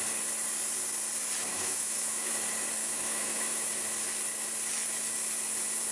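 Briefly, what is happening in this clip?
Pressure washer running: the steady hiss of the water jet over a constant motor hum, with no change in pace.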